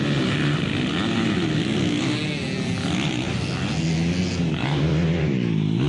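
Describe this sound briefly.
Motocross dirt bike engines revving as the bikes race around the dirt track, their pitch rising and falling with the throttle.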